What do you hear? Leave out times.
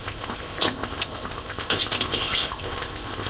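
Large steel pot of meat stock boiling hard: steady bubbling, with a few sharp clicks scattered through it.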